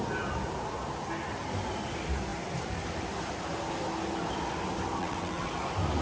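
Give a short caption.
Echoing dark-ride ambience.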